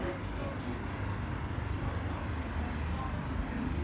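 Steady low background rumble with faint, indistinct voices underneath.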